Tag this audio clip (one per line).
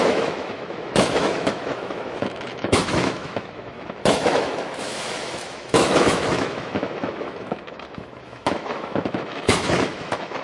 bang
banger
bomb
boom
celebration
explosion
feuerwerk
fire-crackers
firecrackers
firework
fireworks
happy
lights
new-year
new-years-eve
night
party
rocket
rockets
silvester
year